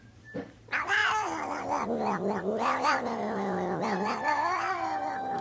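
A domestic cat yowling: one long, drawn-out cry that starts about half a second in and wavers up and down in pitch, then stops abruptly near the end.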